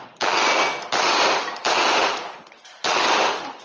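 Rapid pistol fire from a handgun with a red-dot sight: five shots, roughly 0.7 s apart with a slightly longer pause before the fourth, each fading off quickly.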